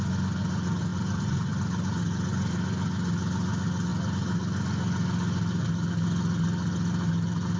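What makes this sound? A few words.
car engine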